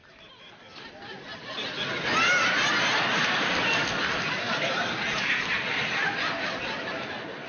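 Studio audience laughing, swelling about one and a half seconds in and going on as a loud, dense wash of many voices.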